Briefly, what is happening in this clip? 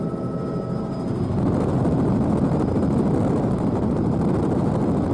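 Helicopter cabin noise in flight: a steady rumble of rotor and engine with a few faint steady whining tones.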